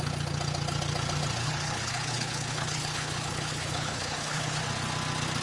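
International Harvester 300 Utility tractor's four-cylinder engine idling steadily.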